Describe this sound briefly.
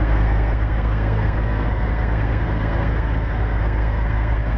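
Cessna 150's four-cylinder Continental O-200 engine and propeller droning steadily, heard inside the small cabin.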